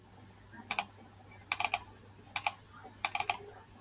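Computer keyboard keys clicked in four short bursts of two or three sharp clicks each: about a second in, near two seconds, and twice more in the second half.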